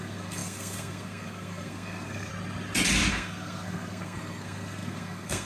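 A steady low hum, with one sharp knock about three seconds in and a fainter click near the end.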